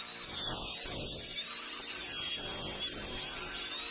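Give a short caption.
Cordless narrow-belt power file running and sanding the cut steel edges of an old compressor tank, a steady grinding rasp with a faint high whine that wavers.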